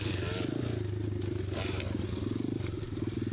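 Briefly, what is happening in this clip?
Apollo RFZ 125cc pit bike's single-cylinder four-stroke engine running hard under load.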